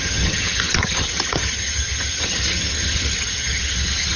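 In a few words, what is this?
stick snapping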